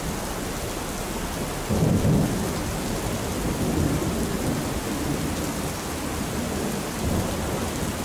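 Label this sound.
thunderstorm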